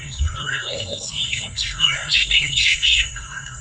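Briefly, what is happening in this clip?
Birds calling in open farmland.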